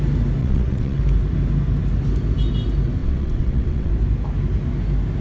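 Steady low rumble of background road traffic, with a brief faint high beep about two and a half seconds in.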